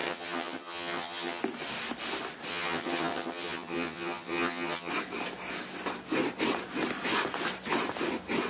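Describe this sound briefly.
A deer bone rubbed in quick back-and-forth strokes over the shell cordovan leather of an Alden 990 shoe, slicking and burnishing the leather to smooth out scratches.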